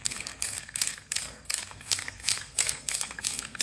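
Aerosol spray-paint can sprayed in a run of short, quick bursts of hiss, about three a second, laying down royal blue paint.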